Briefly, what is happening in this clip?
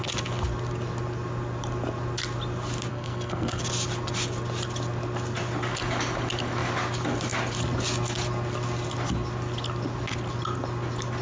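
A child chewing gummy fruit snacks close to the microphone: irregular wet mouth clicks and smacks all through. Under them runs a steady low background hum.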